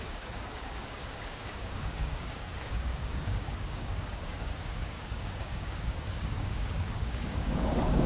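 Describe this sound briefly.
Steady rain falling.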